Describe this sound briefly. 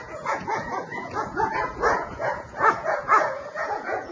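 German Shepherd guard-barking at a protection-training helper. A few scattered barks come first.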